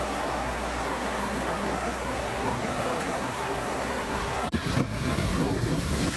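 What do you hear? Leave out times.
Heavy rain pouring steadily onto a flooded street.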